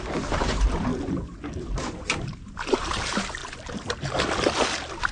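Water splashing and sloshing at the side of a small boat as a long-handled landing net is dipped in under a hooked pink snapper, with a few sharp knocks along the way.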